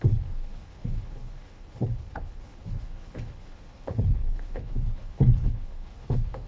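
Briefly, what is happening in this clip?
Kayak on the water.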